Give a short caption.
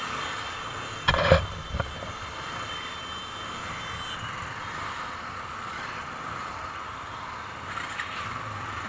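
Vehicle horns honking in heavy motorcycle traffic over a steady bed of engine and road noise.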